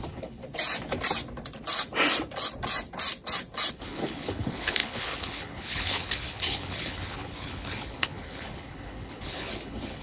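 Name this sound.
ratchet wrench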